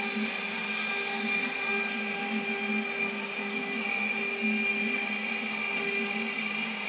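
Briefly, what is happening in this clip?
0.8 kW Chinese spindle on a Shapeoko 3 CNC router running at 24,000 rpm.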